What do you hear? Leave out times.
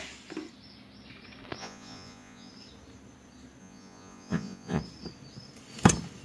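Scattered clicks and knocks as a clear glass light bulb is handled and fitted into its holder inside a cardboard box.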